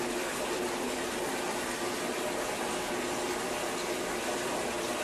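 Aquarium filter and pump running: a steady rush of moving water with a faint low hum underneath.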